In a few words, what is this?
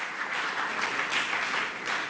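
applause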